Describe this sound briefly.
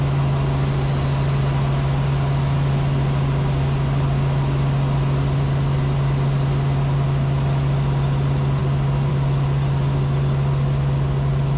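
Robinson R44 helicopter heard from inside the cabin in flight: the six-cylinder piston engine and rotors make a loud, steady drone with a strong low hum.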